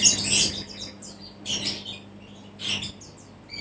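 Small birds chirping in short bursts, the loudest near the start, over a faint steady low hum.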